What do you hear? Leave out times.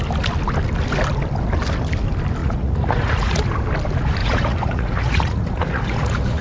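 Water lapping and slapping against a SUP board, with many small sharp splashes over a steady low rumble of wind on the microphone.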